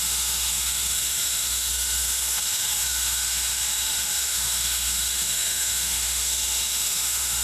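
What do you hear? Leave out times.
Norfolk & Western 475, a 4-8-0 steam locomotive, working slowly under power.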